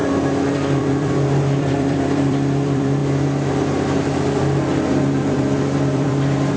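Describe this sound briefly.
Ferry boat's engine running steadily under way, a constant low hum.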